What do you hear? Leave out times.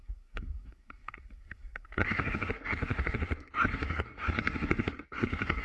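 Airsoft rifle firing several full-auto bursts, each a fast rattle of shots.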